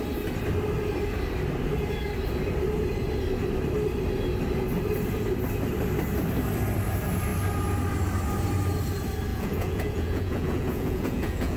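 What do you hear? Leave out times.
Empty coal cars of a freight train rolling past close by: a steady rumble and rattle of steel wheels on the rails.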